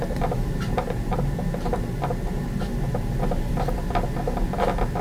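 Oil paint being mixed on a palette: light, irregular clicks and scrapes of a palette knife or brush working the white paint.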